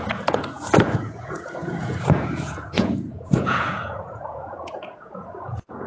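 Handling noise from a hand-held phone being grabbed and picked up: a few sharp knocks, the loudest about half a second in, over rustling, dying away to a faint hiss near the end.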